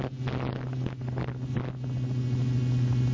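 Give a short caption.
Multirotor drone's electric motors and propellers humming steadily in a hover, heard from its own onboard camera.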